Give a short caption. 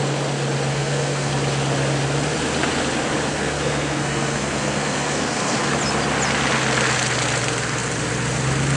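A four-wheel drive's engine labouring slowly up a rocky creek bed.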